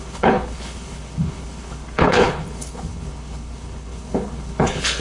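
Kitchen clatter while a burrito is folded by hand on a wooden cutting board: a few sharp knocks and clinks, the loudest about two seconds in, with a busier patch of small knocks near the end.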